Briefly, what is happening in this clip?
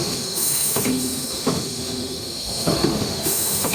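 Rotary packing machine running, with mechanical clacking and knocking over a steady hum.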